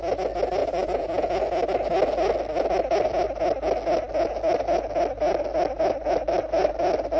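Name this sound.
animal calls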